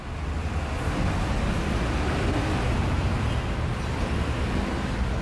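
City traffic ambience fading in, then holding: a steady rumble and hiss of road traffic.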